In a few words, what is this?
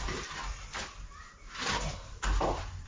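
rake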